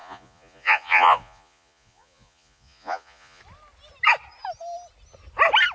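Australian cattle dog giving a string of short, high yips and barks, about six in all, irregularly spaced with quiet gaps between them.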